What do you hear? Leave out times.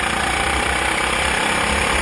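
Onboard sound of a Honda-engined racing kart running at speed, its engine pitch rising and falling through the corners and straights.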